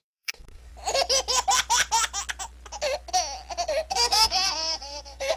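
A person's high-pitched voice laughing over and over in short, breathy ha-ha sounds, with a faint low hum underneath.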